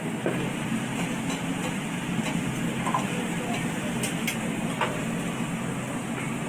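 Food sizzling on a hot teppanyaki griddle as a metal spatula and fork work it, with a few sharp clicks of metal on the steel plate, the loudest about four and a half seconds in.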